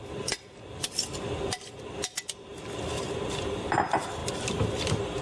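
Kitchen tongs clicking and knocking against a pot as bean sprouts are turned in boiling water, with the sharpest clacks about four seconds in. A steady hiss from the pot builds under the clicks in the second half.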